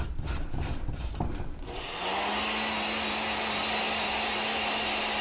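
A few knocks and clicks as the blender cup is handled and set in place. About two seconds in, a countertop blender's motor starts and runs at a steady speed: a level whir with a low hum, blending jalapeños, fresh herbs and a little water into a smooth green chutney.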